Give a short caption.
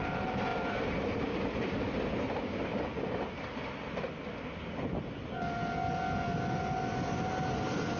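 Japanese railway level-crossing warning bell ringing steadily while an electric train passes, its wheels clattering over the rail joints.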